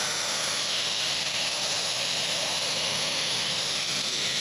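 Fully pumped IK Foam Pro 2+ hand-pump foam sprayer hissing steadily as it sprays foam out of its nozzle onto a car panel. The hiss stops abruptly at the end.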